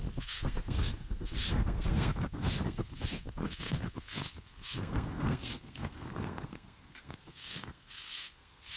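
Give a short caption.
Short straw hand broom sweeping a concrete step.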